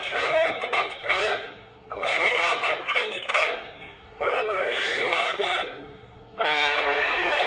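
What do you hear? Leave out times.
Speech.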